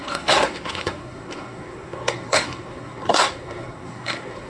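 Hard plastic clicks and clacks from a clear plastic compartment box of craft embellishments being handled and set down: a soft scrape about half a second in, then a few short sharp clacks, the loudest about three and a half seconds in.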